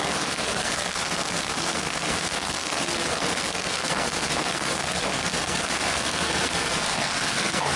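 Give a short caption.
Steady rain falling, an even hiss with scattered drop patters.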